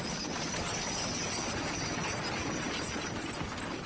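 A horse-drawn stagecoach going by: a steady clatter of rattling wheels and bodywork mixed with horses' hooves.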